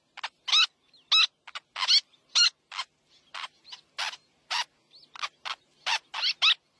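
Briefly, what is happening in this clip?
Small terns calling.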